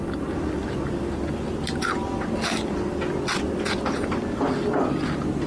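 Crisp crunching bites and chewing of fresh watermelon close to the microphone, a series of sharp crunches starting about one and a half seconds in.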